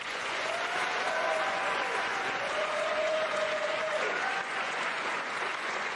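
Theatre audience applauding steadily, with a few voices cheering over the clapping.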